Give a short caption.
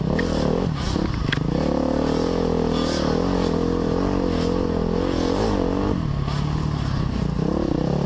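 Off-road motorcycle engine running hard along a sandy trail, its pitch rising and falling as the throttle opens and closes.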